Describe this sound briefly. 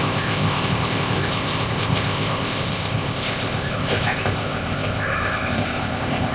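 Oil sizzling steadily under food frying in a nonstick frying pan.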